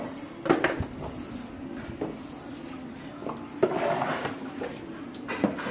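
Plastic bucket and mug knocking and clattering on a tiled floor: a handful of separate knocks spread out, with a short scraping rustle about three and a half seconds in.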